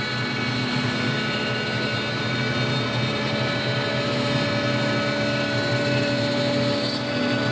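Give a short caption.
ATS-0609 CNC router spindle running with a steady whine while its bit carves a relief pattern into a wooden panel.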